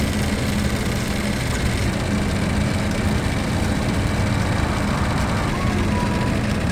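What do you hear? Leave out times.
Steady hiss and hum of a flat-top griddle cooking station.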